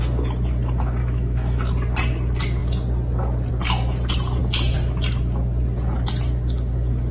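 A person chewing a mouthful of McDonald's Prosperity burger: irregular wet chewing and mouth smacks, with a few sharper smacks around the middle.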